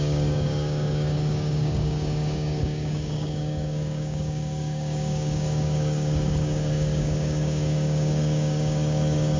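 Small outboard motor running at a steady speed, pushing a skiff along, its pitch holding steady, with the noise of water from the wake along the hull. The sound dips slightly in the middle and comes back up.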